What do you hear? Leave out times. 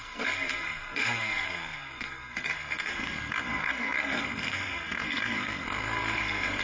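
Dirt bike engine under hard riding, its pitch climbing and dropping again and again as the throttle is opened and closed and the gears change.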